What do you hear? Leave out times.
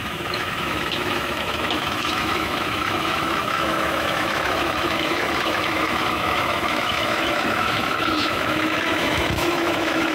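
Model Class 08 diesel shunter running along the layout's track with track panel carrier wagons in tow.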